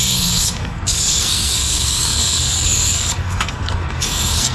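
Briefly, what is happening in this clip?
Aerosol spray-paint can hissing in long runs broken by short pauses, as a graffiti piece is painted.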